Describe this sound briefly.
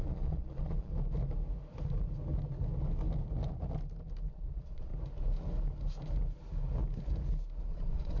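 Kayak hull being dragged over dirt and grass by its bow handle.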